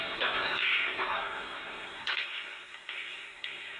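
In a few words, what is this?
snooker balls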